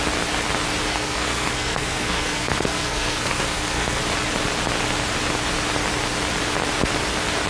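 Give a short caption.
Steady hiss with a faint low hum and a few scattered faint clicks: the noise floor of an old 1960s film soundtrack.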